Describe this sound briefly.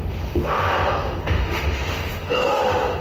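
A man breathing hard from exertion.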